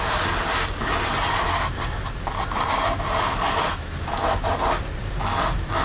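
Paintbrush stroking acrylic paint onto a canvas on an easel: a faint run of short brush strokes, about ten of them, one every half second or so.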